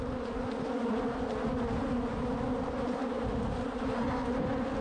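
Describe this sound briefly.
Steady low buzzing of a swarm of defensive honeybees flying close around the microphone, with rustling from the beekeeper's suit.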